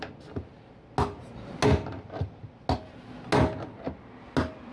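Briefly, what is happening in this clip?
Hammer blows on a steel punch, driving the old worn bearing out of a washing machine tub's hub.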